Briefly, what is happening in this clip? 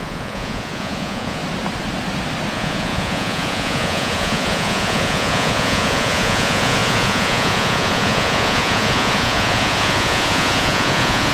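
Waterfall pouring into a gorge.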